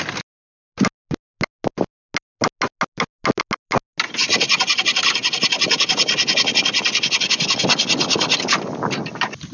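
A small hatchet chopping at a wooden pole in a quick series of sharp strikes, then a wooden frame saw cutting through a pole with steady rasping strokes from about four seconds in until shortly before the end.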